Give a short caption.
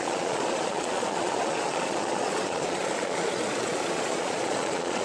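Creek water running steadily over rocks close to the microphone.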